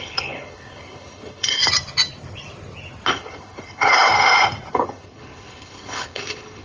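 Metal cake server clinking and scraping on a ceramic plate as a slice of cake is set down: a few light clinks about one and a half seconds in, a sharp tap shortly after, then a short scrape as the server slides out from under the slice.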